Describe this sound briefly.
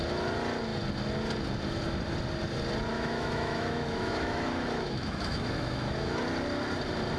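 Off-road race car engine running hard at speed on a dirt track, its revs rising and falling again and again over a steady rush of wind and road noise, heard from on board the car.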